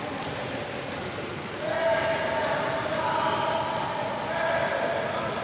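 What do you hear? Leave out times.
Basketballs bouncing on a hard court, with voices in the background.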